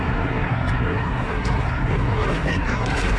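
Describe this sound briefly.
Steady low road and engine rumble inside a moving car's cabin.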